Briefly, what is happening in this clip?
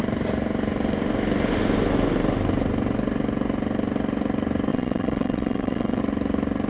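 Heavy diesel trucks running close by as they creep past one after another, over a steady idling engine.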